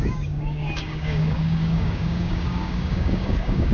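Cars in slow traffic running close by, a steady low engine hum over a low rumble, the hum dropping away near the end.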